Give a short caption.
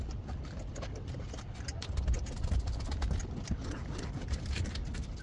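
Scattered knocks, taps and rustling as rubber sound-deadening foam sheets are handled, laid onto a steel vehicle floor pan and pressed down by hand, over a low steady background rumble.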